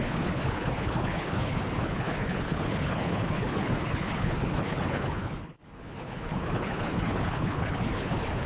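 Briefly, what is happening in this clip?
Steady, full rushing of a cascading waterfall pouring over boulders.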